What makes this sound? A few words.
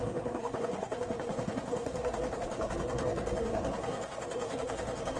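minigun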